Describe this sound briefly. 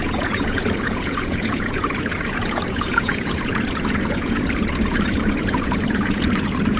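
Steady sound of running water, like a stream trickling.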